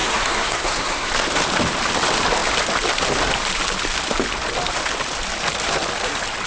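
Water and live fish pouring down a stocking chute and splashing steadily into the surface of a lake, a continuous rushing splatter that eases slightly near the end.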